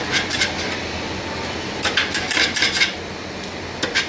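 Metal scraper scraping and clinking on a stainless-steel ice-cream cold plate as it pushes under a frozen sheet of ice cream to roll it up. The scraping comes in three spells: at the start, around the middle and near the end.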